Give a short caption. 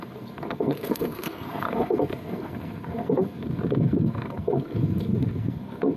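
Wooden country boat being rowed.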